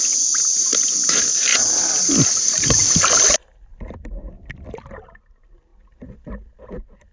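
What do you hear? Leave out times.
Crickets and other insects chirring in a steady high-pitched drone.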